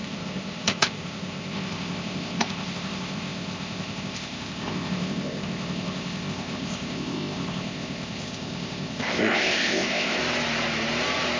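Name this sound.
UTV engine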